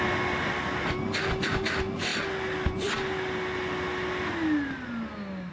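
Numatic Henry Hound vacuum cleaner motor running loud and steady with a high whine on a first power-up test. A few short clicks come in the middle, then the motor is switched off and winds down, its whine falling in pitch.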